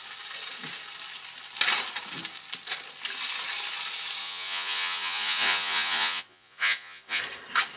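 Eggs being cracked and crushed into a skillet, with crunching and clinking of shell over a steady hiss that cuts off suddenly about six seconds in. A few sharp knocks follow near the end.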